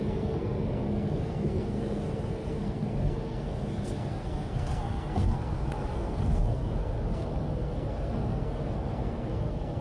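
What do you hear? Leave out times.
Steady low rumble of engine and road noise inside a Kia car's cabin while it drives at motorway speed.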